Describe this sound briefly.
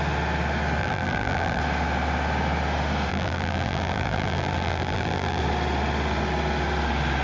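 Kubota L1-285 tractor's diesel engine running steadily.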